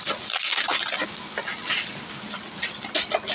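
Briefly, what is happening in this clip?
Plastic bubble wrap rustling and crinkling as it is pulled off and unwrapped by hand.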